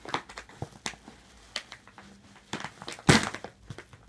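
Crinkling and rustling of a paper mailer package being handled and opened, with scattered sharp crackles and one louder crunch about three seconds in.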